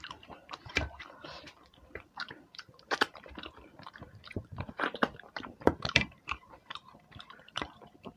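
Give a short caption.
Close-up chewing of a person eating rice and tengra catfish curry by hand, many small irregular clicks.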